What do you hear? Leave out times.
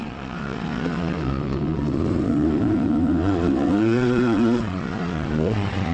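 Yamaha motocross bike's engine being ridden hard, its pitch climbing and falling again and again as the rider works the throttle through the gears.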